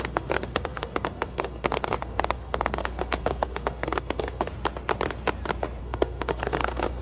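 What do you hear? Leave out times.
Aerial fireworks crackling: dense runs of rapid sharp pops from crackle-effect star shells bursting overhead, coming in several bunched waves.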